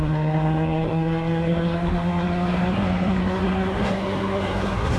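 Car engine accelerating, its pitch climbing slowly and steadily, then breaking off about five seconds in, with short whooshes near the end.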